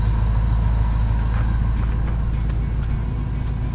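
A 1977 Chevrolet C10 pickup's engine idling steadily.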